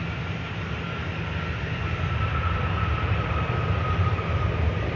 MSP Dog Park - MSP Dog Park 2022-7-10 18 1835
The sounds of the dog park next to Minneapolis/Paul International Airport. This is a great spot to watch planes when aircraft are landing on runway 12R. In this recording aircraft can be heard landing and taking off on Runway 12R and 12L and taking off on Runway 17. Some people and dogs can also be heard going by on the path.
Hennepin County, Minnesota, United States, 10 July 2022, ~19:00